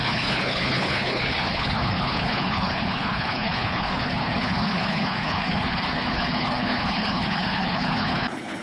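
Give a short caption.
Heavy diesel engines running steadily, with tyre and road noise, as a superload's long multi-axle trailer rolls slowly past.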